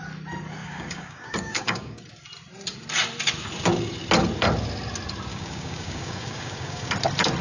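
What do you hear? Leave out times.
Pliers working on a steering tie rod end: irregular sharp metal clicks and scrapes. A rooster crows in the background.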